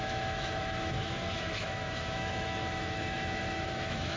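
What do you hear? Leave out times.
Concrete boom pump truck running steadily under load during a slab pour: the engine drones with a held whine, and short clicks and knocks sound here and there.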